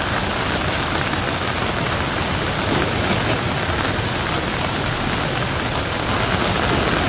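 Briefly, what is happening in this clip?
Steady spring rain falling, a dense, even patter of many drops.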